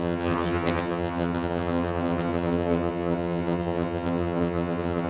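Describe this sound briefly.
River water rushing steadily over a stony riffle.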